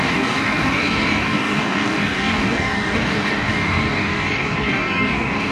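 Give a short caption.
Several radio-controlled racing boats running at speed together, their engines making a steady high-pitched whine of overlapping pitches that drift slightly up and down.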